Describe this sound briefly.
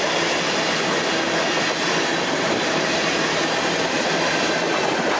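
Freight train of steel tank cars rolling past at close range, a steady rumble of wheels on the rails.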